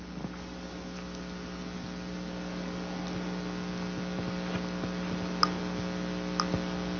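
Steady electrical mains hum: a buzzy stack of steady tones with faint hiss, growing slightly louder, with a few faint clicks in the second half.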